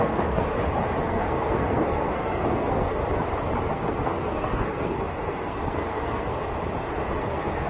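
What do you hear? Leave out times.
An Indian Railways express train's passenger coaches running past at speed, a steady clatter of wheels over the rail joints, with a faint high whine.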